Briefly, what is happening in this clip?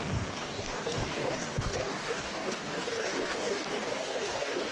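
Fast creek current rushing steadily, the stream running high after rain.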